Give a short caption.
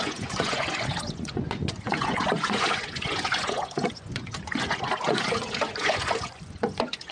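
Water splashing and pouring, as a bucket is filled and the water is poured through a funnel, in two long spells with scattered clicks and knocks in the quieter stretch between them.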